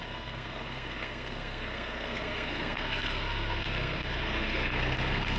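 Isuzu D-Max's 1.9-litre common-rail diesel engine running at low revs as the pickup crawls up a rock ramp, growing steadily louder as it nears. A few brief clicks stand out over the engine.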